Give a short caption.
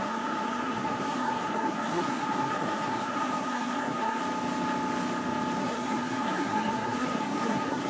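Cruise boat's engines running steadily under way: a constant hum with several held tones, under a hiss of wind over the microphone.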